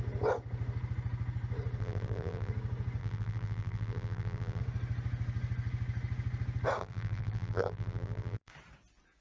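ATV engine idling with a steady, even beat. A dog barks three times over it, once about half a second in and twice close together later on. The engine sound cuts off suddenly near the end, leaving only faint quiet sounds.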